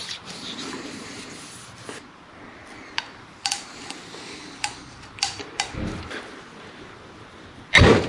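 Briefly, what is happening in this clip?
Steel hydraulic cylinder rod and gland being handled on a workbench tray.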